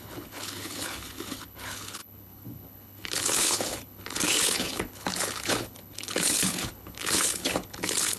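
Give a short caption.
Hands squeezing, pressing and poking slime.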